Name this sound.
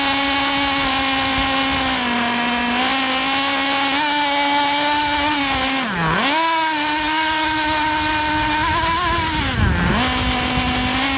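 nitro RC engine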